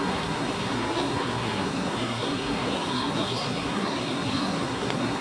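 Steady outdoor background hiss with a faint hum under it, and a few faint, high bird chirps in the middle.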